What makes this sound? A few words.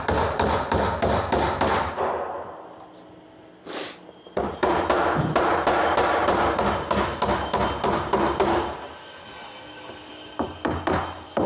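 hammer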